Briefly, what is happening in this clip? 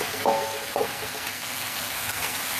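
Chicken livers and water spinach sizzling in a metal wok while a metal spatula stirs and scrapes them.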